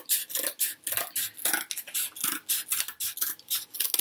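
Scissors cutting through thick cardboard in a steady run of short snips, about four a second.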